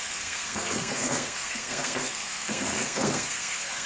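Sausage and potato cubes sizzling steadily in a frying pan on a gas stove, with two dull knocks, one about a second in and a louder one past three seconds.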